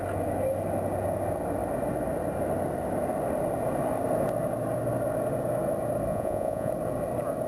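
Steady street noise of passing car traffic.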